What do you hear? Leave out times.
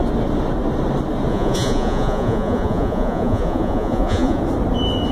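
Interior running noise of a CSR electric multiple unit at speed: a steady rumble of wheels on rail and traction equipment.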